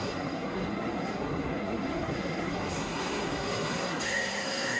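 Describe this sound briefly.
New York City Subway R62A train pulling out and rolling past, with a steady loud rumble and a few sharp clicks.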